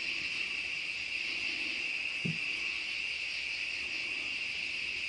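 Crickets chirping in a steady night-time chorus, with one brief knock about two seconds in.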